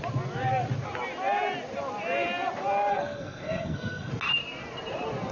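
Metal college baseball bat striking the ball: one sharp ping with a brief high ringing after it, about three-quarters of the way through, as a 2-2 pitch is hit for a high fly ball. Before it, faint voices from the stands.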